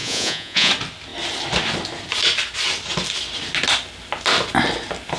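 Scattered sharp clicks and crackles of a sheet of adhesive vinyl and its stiff backing paper being handled and flexed by hand, with about four louder snaps.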